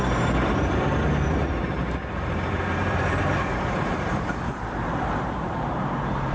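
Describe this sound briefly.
Diesel semi trucks pulling belly-dump gravel trailers drive past one after another, their engines rumbling.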